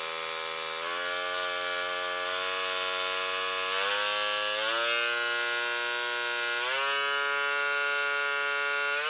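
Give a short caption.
Parkside PAMFW 12 D4 12V cordless oscillating multi-tool running with no load, a steady motor whine.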